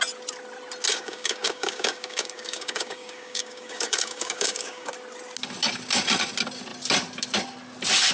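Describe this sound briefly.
Steel sheet panels and pipe being handled and set down on a workbench: irregular clinks and knocks, some close together and some louder, over a faint steady hum.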